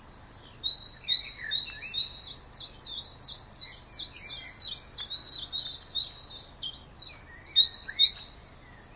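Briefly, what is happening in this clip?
Songbirds singing in long phrases of rapid, high repeated notes, four phrases in all. The first and loudest slides down in pitch as it goes.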